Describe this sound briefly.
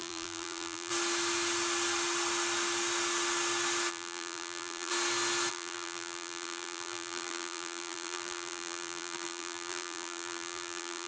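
Cordless impact wrench running on a tractor's rear wheel nuts to loosen them.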